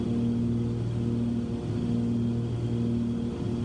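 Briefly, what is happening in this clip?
A Cessna 340's twin turbocharged six-cylinder piston engines and propellers drone steadily, heard inside the cabin.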